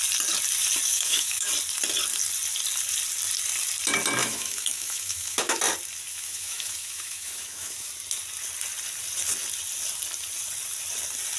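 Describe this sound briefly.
Sliced onions frying in hot oil in a pan: a steady sizzle with the scrape and knock of stirring.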